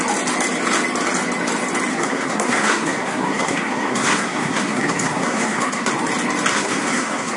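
Plastic clicks of a 3x3 Rubik's cube as its layers are twisted by hand, a few sharp clicks spaced irregularly over a steady background hiss.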